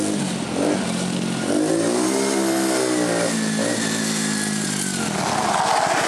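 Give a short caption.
BMS Typhoon 125cc ATV's small single-cylinder engine revving up and down as the quad is ridden.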